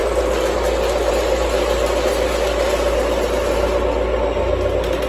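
O-gauge model trains running on FasTrack track: a steady whirring rumble of wheels and motors over the hollow plastic roadbed, with a constant low hum.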